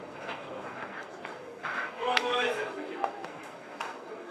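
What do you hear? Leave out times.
Several men's voices chatting at once, none clearly in front, with scattered short sharp clicks and taps.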